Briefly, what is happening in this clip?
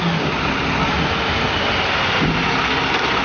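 Peterbilt garbage truck with a McNeilus ZR automated side-loader body running, with its engine and equipment working and air-brake hiss.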